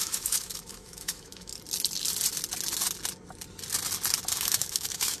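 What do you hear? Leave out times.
Plastic scraper tool pushed in short repeated strokes over the clear plastic cover film of a diamond painting canvas, with scratchy rubbing and crinkling of the film as the canvas is flattened and air bubbles are worked out.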